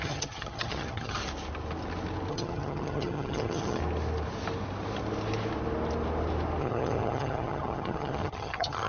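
Car engine and road noise heard from inside the cabin while driving: a steady low hum that grows louder over several seconds, then drops off suddenly about eight seconds in, followed by a few light clicks.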